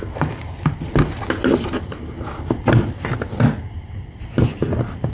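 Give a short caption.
Scattered clicks and taps of a pick tool working at a plastic retaining clip on a car's cowl panel.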